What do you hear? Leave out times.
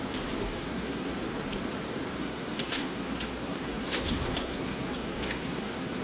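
Scattered light clicks and clinks, a dozen or so in irregular clusters, as a dog shifts and noses about on its bed inside a wire crate, over a faint steady hum.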